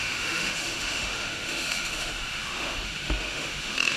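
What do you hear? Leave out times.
Onboard sound of a Husqvarna TC250R motocross bike racing on a dirt track, its engine revving up and down through the corners and straights. Heavy wind buffets the microphone, and other dirt bikes can be heard close by.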